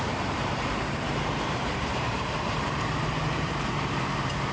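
Steady street traffic noise: a continuous low engine hum under an even hiss.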